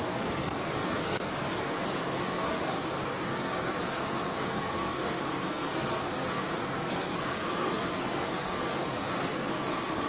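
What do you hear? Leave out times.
Steam-driven turbo blowers running in a steel mill's blower house.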